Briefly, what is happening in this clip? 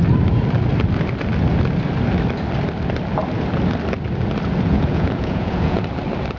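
Heavy rain pouring onto a flooded street and splashing into standing water, a steady hiss.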